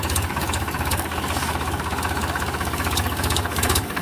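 Powertrac Euro 50 tractor's three-cylinder diesel engine running steadily with a fast, even knock.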